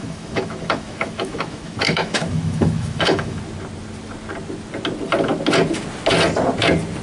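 Irregular light clicks and knocks, about a dozen, from hands working on the action of an upright piano from around 1920 inside its open case. These are small wooden and metal parts tapping and clicking as they are handled.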